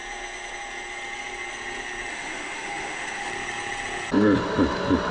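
KitchenAid stand mixer's motor driving its meat-grinder attachment, running with a steady whine as it grinds cubed beef short rib and bacon. Near the end a louder voice-like sound, rising and falling in pitch, comes in over it.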